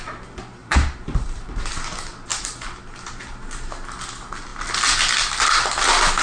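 A single soft thump about a second in, then rustling as a foil-wrapped Panini Prizm basketball card pack is handled. Near the end comes a louder, crackling rip as the pack's foil wrapper is torn open.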